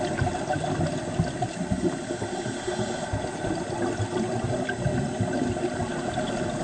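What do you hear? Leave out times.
Scuba diver breathing through a regulator underwater.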